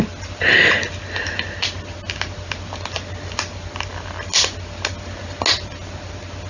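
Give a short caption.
LEGO plastic pieces clicking and tapping as a door frame and door are handled and pressed onto the model.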